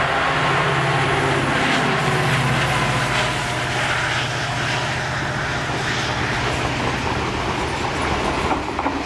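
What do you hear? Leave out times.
EMD WDP4 diesel locomotive passing close by at speed.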